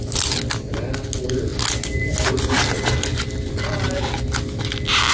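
Crackling, crunching and rustling of a frozen, tape-wrapped phone crusted in ice, handled in knit work gloves: irregular sharp crackles, with a longer rustle about five seconds in.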